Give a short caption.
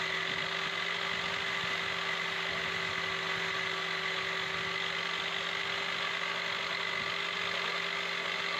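Electric belt sander running with a steady motor whine while a wooden coat-hanger piece is pressed against the belt, the pitch wavering slightly as it takes the load. The sound changes abruptly several times.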